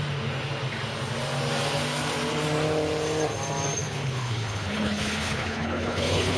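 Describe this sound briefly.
Cars lapping a race circuit, their engines revving up through the gears, the pitch climbing and dropping back at each shift, over and over as cars come by. Tyres squeal at times.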